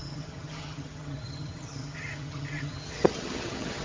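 Woodland ambience: short, high, falling bird calls repeat about once a second, with two short lower calls a little after two seconds in. A steady low hum underneath stops with a single sharp click about three seconds in.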